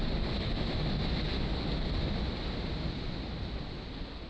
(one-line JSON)
{"title": "橋仔漁村, Beigan Township - Small port", "date": "2014-10-13 17:07:00", "description": "Small port, Sound of the waves, tourists", "latitude": "26.24", "longitude": "119.99", "altitude": "14", "timezone": "Asia/Shanghai"}